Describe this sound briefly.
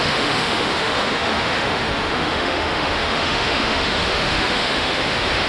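Ocean surf washing onto a sandy beach in a steady rush.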